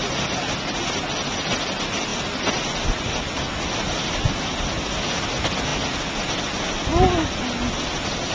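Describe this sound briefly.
Steady rushing of falling water from Yosemite Falls, an even hiss-like roar.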